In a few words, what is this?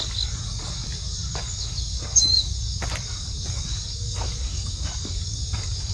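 insects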